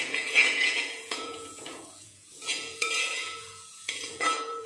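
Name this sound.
pot stirring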